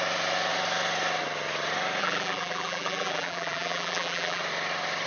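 Buran snowmobile's two-stroke engine running steadily as it tows a loaded sled through deep snow, its pitch wavering slightly.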